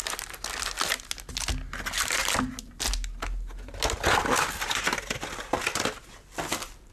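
A cardboard box of 2019 Chronicles baseball cards being opened, with its foil-wrapped packs crinkling and rustling as they are pulled out and stacked, in irregular handling noises that stop about six and a half seconds in.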